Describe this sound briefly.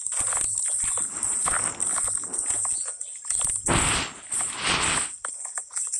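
Rough outdoor noise on the phone microphone, heard in short stretches that start and stop abruptly, over a steady high-pitched hum.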